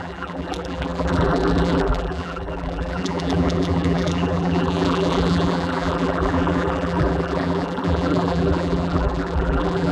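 Small waves breaking and washing up a sand beach, a steady rushing surf with one louder wash about a second in, and wind buffeting the microphone. A few short runs of light ticks come through about a second in and again around three to four seconds in.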